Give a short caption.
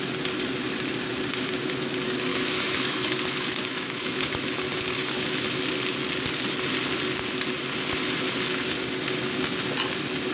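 Seaweed strips stir-frying in hot oil with garlic in a nonstick wok: a steady sizzle, with a few light spatula scrapes and a steady hum underneath.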